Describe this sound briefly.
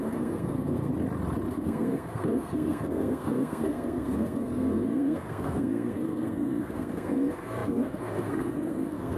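Motorcycle engine running on a trail ride, its pitch rising and falling as the throttle is worked.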